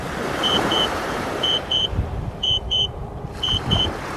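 Drone controller sounding its return-to-home alert: a high double beep about once a second as the DJI Spark flies itself home. Under it, steady wind rumble on the microphone.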